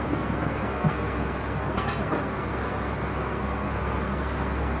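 A steady low machine hum, with a faint clink about a second in.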